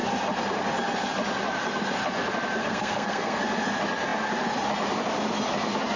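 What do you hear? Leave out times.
Electric commuter train passing at speed on surface tracks: a steady rush of wheel and rail noise with some clatter.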